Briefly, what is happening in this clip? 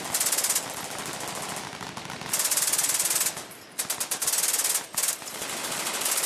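Fully automatic machine-gun fire in long bursts, the shots running together almost without a break.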